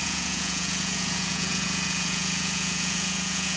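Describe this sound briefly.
Engine-driven vibratory plate compactor running steadily at working speed, vibrating as it is pushed over freshly laid interlocking paver blocks to compact them.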